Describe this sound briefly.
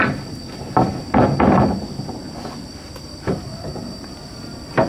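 Long sawn wooden planks being shifted and set down on a stack of boards: a series of wooden knocks and clatters.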